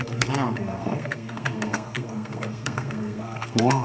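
Quick, irregular clicks like typing on a computer keyboard, over a steady low hum and a muffled voice that is not made out as words.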